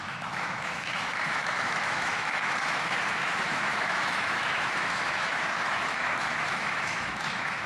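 Audience applauding, swelling up over the first second, holding steady, and fading away near the end.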